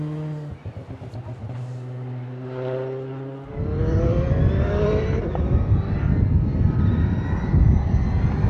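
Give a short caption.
Rally cars driving flat out on a tarmac stage, engines revving hard up through the gears with quick drops at each gear change and lifts for corners.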